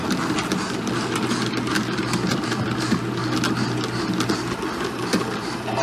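Model freight train rolling past on the layout track: a steady hum and rumble of the wagons' wheels running on the rails, with frequent light clicks.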